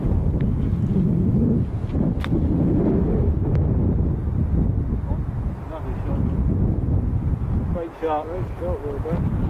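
Strong wind buffeting the microphone, with one sharp click about two seconds in: an iron striking the golf ball on a short chip shot.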